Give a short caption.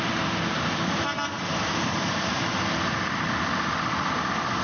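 Hunslet diesel rack locomotive working as it pushes a passenger carriage uphill.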